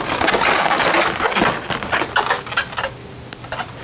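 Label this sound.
balloons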